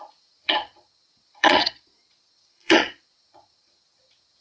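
Sharp wooden knocks and clicks from the tuning machines being handled on an acoustic guitar's headstock. A couple of faint ones come first, then two loud ones about a second apart.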